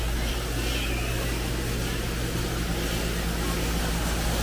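Busy market ambience: a steady low rumble under faint, indistinct voices of vendors and shoppers.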